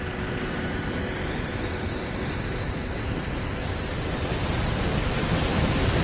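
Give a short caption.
Electric motor and propeller of an EPP-FPV foam model airplane, heard from on board over a steady rush of air.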